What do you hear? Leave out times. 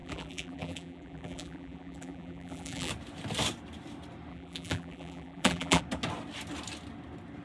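Kitchen knife chopping cabbage on a plastic cutting board, with irregular knocks and clicks of the blade, the leaves and stainless steel bowls being handled, a few of them louder. A steady low hum runs underneath.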